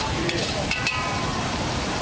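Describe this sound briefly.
Pad thai noodles sizzling in a hot wok while a metal spatula stirs and pushes them around, with a few sharp clinks and scrapes of the spatula against the wok.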